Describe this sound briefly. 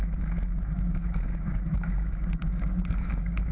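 Steady rush of wind buffeting a bike-mounted action camera's microphone, with bicycle tyres rumbling and crunching over loose gravel, unbroken and loud.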